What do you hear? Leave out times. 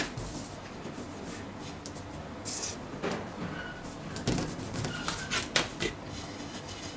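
Scattered light knocks and rustles of clear plastic pattern rulers, a straight ruler and a curve ruler, being shifted and set down on paper, with a marker drawing along them.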